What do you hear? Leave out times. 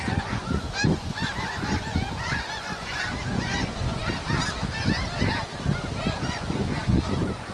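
A large flock of snow geese calling together: a dense, continuous chorus of overlapping short honks, over a low, uneven rumble.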